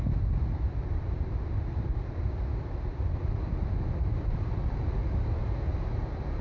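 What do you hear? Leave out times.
Ocean surf breaking and washing over the shallows around a rock, a steady rush of water with a deep rumble of wind buffeting the microphone.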